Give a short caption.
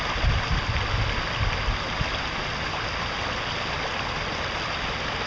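River water running over and around rocks.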